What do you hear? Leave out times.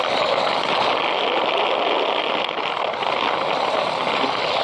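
Battery-powered Plarail toy train running along plastic track, heard from on board: a steady rattling of its small motor, gears and plastic wheels, with frequent small clicks and knocks.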